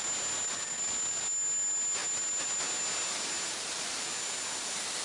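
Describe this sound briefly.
Small turbojet engine on a test stand running at full throttle: a loud steady roar with a high-pitched turbine whine. Late on, the whine steps down in pitch as the engine eases back slightly.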